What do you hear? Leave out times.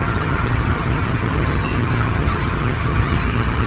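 Small birds chirping, short falling chirps scattered at irregular intervals, over a steady low hum.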